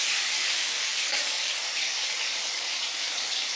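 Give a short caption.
Turmeric-coated whole fish frying in hot oil in a wok-style pan.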